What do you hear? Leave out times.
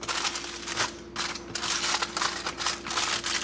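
Aluminium foil crinkling as hands fold and crimp the edges of a foil cooking packet, in irregular bursts with short pauses.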